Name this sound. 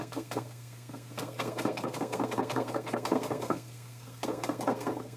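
paintbrush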